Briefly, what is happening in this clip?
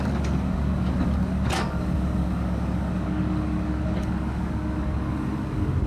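Caterpillar E110B excavator's diesel engine running steadily under load while digging. Shorter higher tones come and go as the arm and bucket work. A few sharp knocks cut through.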